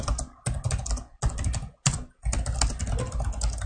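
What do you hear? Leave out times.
Computer keyboard typing in quick runs of keystrokes.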